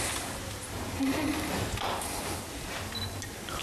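Light handling noise: a few soft clicks and scrapes, among them a sharper click about two seconds in, over a low steady room hum.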